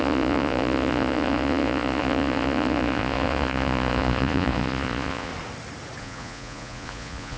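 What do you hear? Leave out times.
Pickup truck driving on a wet gravel road: engine running with tyre noise on the gravel.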